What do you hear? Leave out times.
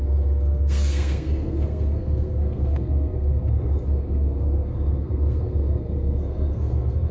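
Cabin sound of a New Flyer Xcelsior XDE60 diesel-electric hybrid articulated bus on the move: a steady low drivetrain rumble under a steady whine.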